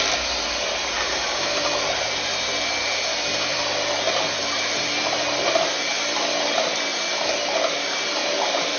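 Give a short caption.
Electric hand mixer running steadily, its beaters churning a liquid avocado and coconut-milk ice cream base in a steel pot.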